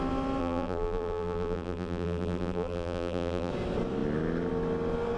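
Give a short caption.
Kawasaki ZX-4RR's 399 cc inline-four engine running under way. Its note slowly rises and falls with the throttle and steps abruptly in pitch several times at gear changes.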